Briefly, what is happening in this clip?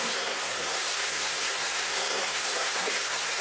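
Steady rushing of a shallow stream and a small waterfall.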